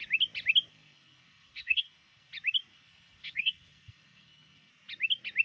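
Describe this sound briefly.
Sooty-headed bulbul (kutilang) calling without pause to challenge rivals.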